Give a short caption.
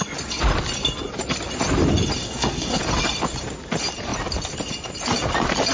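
Horses walking at a slow pace, their hooves clip-clopping unevenly.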